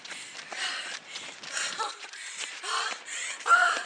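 Jogging footsteps on a rubber running track with hard, tired breathing, ending in a loud voiced gasp near the end as the runner gives out.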